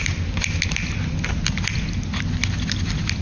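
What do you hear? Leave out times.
CAV rotary diesel injection pump head and rotor being turned and worked by hand, giving sharp metallic clicks in quick irregular clusters as its plungers and rollers slide in and out.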